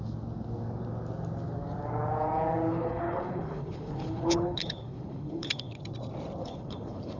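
Metal parts clinking and tapping against each other, several sharp clicks with a short ringing note, as a fork seal driver and fork tube are handled. Before that, in the first half, a passing vehicle's hum falls in pitch.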